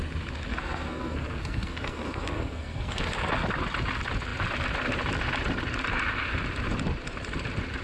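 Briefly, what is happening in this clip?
Wind rushing over the microphone and tyres rolling over loose dirt and gravel on a fast mountain bike descent, with a steady run of small clicks and rattles from the bike.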